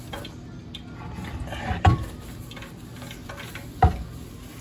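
Paper towel rubbing in a glass baking dish, then two sharp knocks about two seconds apart as the glass dish is bumped and set down on a hard surface.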